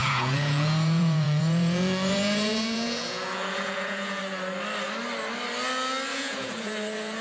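BMW 318is E36 rally car's four-cylinder engine revving hard, its pitch dropping and climbing again several times as it lifts off and accelerates through corners.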